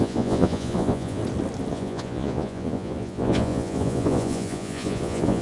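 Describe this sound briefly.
Thermite rail-weld charge burning in its crucible: a steady rushing hiss with scattered crackles.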